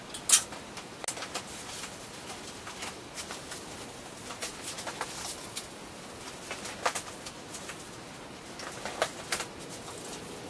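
Hand handling and wiping with a rag at a metal gantry beam: scattered light clicks, taps and rustles at irregular intervals, the loudest a sharp click about half a second in.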